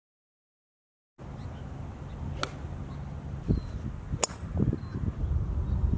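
A few sharp clicks of golf clubs striking balls, the loudest about halfway through with a short high ring, over low wind rumble on the microphone. The sound is cut to silence for the first second and a half.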